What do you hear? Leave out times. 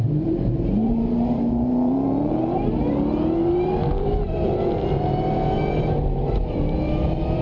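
SVT Cobra Mustang V8 heard from inside the car on a drag launch: it holds a steady low note at the line.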